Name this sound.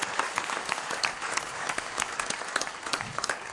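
audience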